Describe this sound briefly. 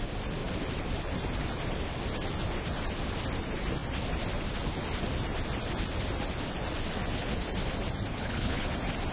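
Large waterfall in full flood: a steady, loud rush of muddy water plunging over a wide cliff.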